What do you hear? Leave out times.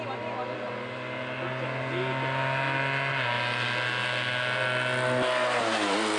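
Small racing-car engines revved hard through a slalom of cones, the pitch climbing and dropping again and again with throttle and gear changes. There are two loud runs with a quieter lull between them.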